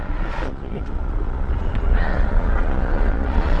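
A motor vehicle's engine running close by, a low steady rumble under street noise that swells in the second half.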